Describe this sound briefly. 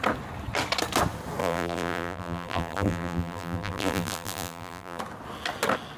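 Skateboard wheels rolling on concrete, broken by many sharp clacks and pops of the deck and tail striking the ground and a concrete box during repeated ollie-to-manual attempts.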